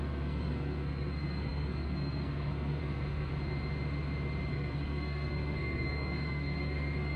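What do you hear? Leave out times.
Canadair CT-133 Silver Star jet's Rolls-Royce Nene turbojet running steadily in flight, with a low drone under a high steady whine.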